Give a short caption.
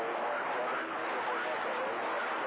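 Voices coming over a CB radio receiving channel 28 skip: garbled, narrow-sounding radio speech that the listener can barely make out, with voices overlapping.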